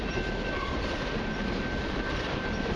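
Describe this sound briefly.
Freight train of empty crude-oil tank cars rolling past close by: steady rumble and clatter of steel wheels on the rail joints, with a thin, steady high-pitched tone over it.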